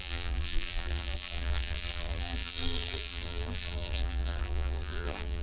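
Wet scrubbing and swishing strokes from hand washing with soap and water, about three a second, with a sharp knock near the end.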